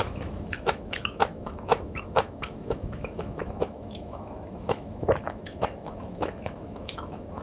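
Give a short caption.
Close-up chewing of spicy kimchi fried rice and crunchy kimchi: a steady run of small wet mouth clicks and crunches.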